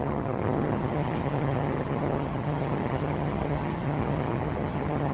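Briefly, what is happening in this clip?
Steady, loud wind noise buffeting a GoPro's microphone in paraglider flight, an even rush with no breaks.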